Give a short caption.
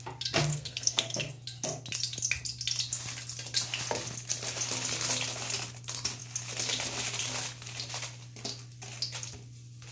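Dried Byadgi red chillies being tipped into a hot oiled aluminium kadai and stirred.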